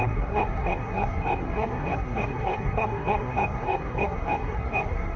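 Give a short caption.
In-car speed-camera warning device beeping in a rapid, regular series, warning that the car is over the 80 km/h limit in a speed-measuring section.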